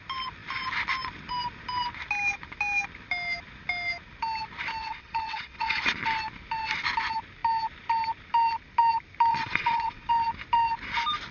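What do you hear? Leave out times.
Paragliding variometer beeping its climb tone.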